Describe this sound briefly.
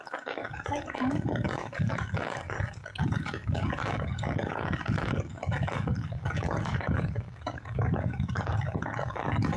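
Walking through wet grass and mud along a flooded rice-paddy bund in the rain: an irregular crackling, rustling and rubbing noise of footsteps and rain.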